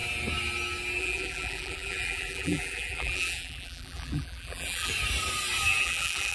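Steady high-pitched insect chirring, which fades out for about a second and a half near the middle and then comes back.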